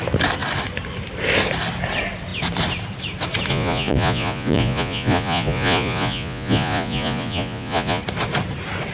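A thin digging stick scraping and prodding dry, crumbly soil while a gloved hand scoops the loose earth aside: faint, irregular scratches and crumbling clicks, with one sharper knock about four seconds in.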